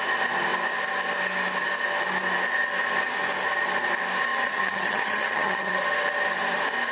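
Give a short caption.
A 24-inch Värnamo metal shaper running as it planes a surface, giving a steady mechanical whine with a regular low pulse from the ram's strokes.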